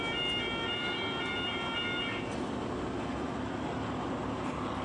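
A departing express train rumbling steadily as it runs out of the station along the track. For the first two and a half seconds, a set of high, broken tones, like a chime, sounds over it and then stops.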